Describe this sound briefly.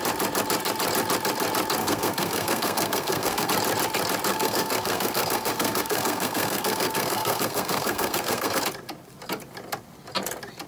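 Brother PE-770 embroidery machine stitching through felt.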